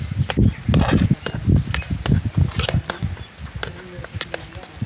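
Metal ladle stirring thick cooked rice in a pot, with irregular clicks and knocks against the pot's rim and sides and soft squelching thuds.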